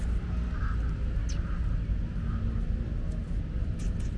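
Steady low outdoor background rumble, with a few faint distant sounds and light clicks over it.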